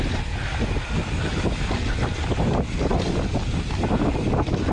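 Wind buffeting the microphone of a mountain-bike rider's camera, with the rumble and rattle of a Polygon Siskiu T8 full-suspension mountain bike rolling over a rough dirt trail.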